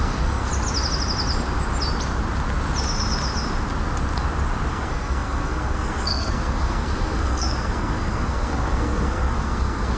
wülfrath, schlupkothen - wuelfrath, schlupkothen
aufnahme auf dem weg um das naturschutzgebiet - hundeauslaufstrecke
project: : resonanzen - neanderland - social ambiences/ listen to the people - in & outdoor nearfield recordings